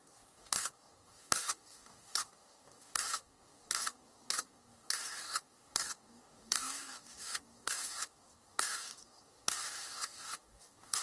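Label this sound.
magnet balls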